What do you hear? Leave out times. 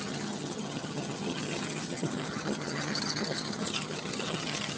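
Vought F4U Corsair's Pratt & Whitney R-2800 radial engine running steadily at low taxi power as the fighter taxis away, its tone slowly shifting as the distance grows.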